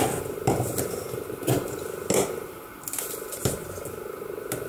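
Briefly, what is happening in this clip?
Double-sided tape pulled off its roll and torn, with paper handled on a cutting mat: scattered short rips, rustles and light taps over a faint steady hum.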